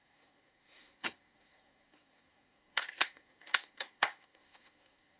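A quiet stretch with a faint brush and a click, then about half a dozen sharp clicks and taps in about a second and a half, from hard plastic ink pad cases being handled and set down on the cutting mat.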